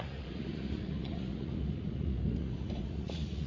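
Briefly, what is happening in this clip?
Steady low rumble of road traffic passing on a nearby street.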